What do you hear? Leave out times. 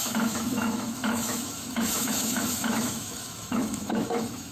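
Wooden spatula stirring and scraping a sizzling butter-and-flour roux around a stainless steel saucepan, in many quick strokes.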